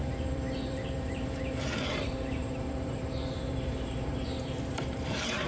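Knife sawing through a rack of smoked ribs on a wooden cutting board, with two short scraping strokes about one and a half seconds in and near the end, the second louder. Faint bird chirps and a steady hum sit behind.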